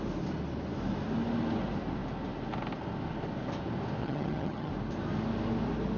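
Diesel engine of a Dynamax DX3 motorhome running at low speed while the motorhome creeps forward and turns, heard from inside the cab as a steady low rumble.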